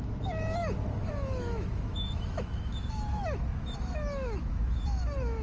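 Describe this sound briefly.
Yellow Labrador retriever whining.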